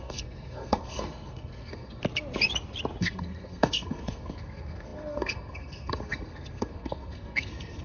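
Tennis balls struck and bouncing on court, heard as sharp knocks at irregular intervals, with faint voices in the background.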